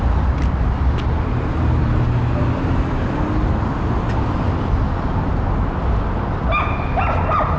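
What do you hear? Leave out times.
City street traffic noise.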